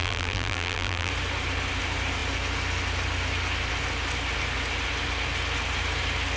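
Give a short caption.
Salmon fillets frying in sauce in a grill pan, over a steady low hum.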